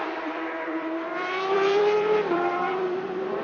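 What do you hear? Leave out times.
Racing superbike engines revving hard as several bikes pass one after another, each climbing in pitch, dropping at a gear change and climbing again.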